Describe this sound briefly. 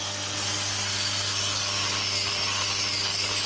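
Angle grinder with a hoof-trimming disc grinding down a cow's hoof.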